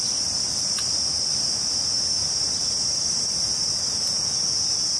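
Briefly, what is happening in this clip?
Steady, high-pitched buzzing chorus of insects, unbroken throughout, with a few faint clicks.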